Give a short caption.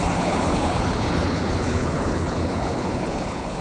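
Several MINI hatchbacks driving in convoy along a dirt track.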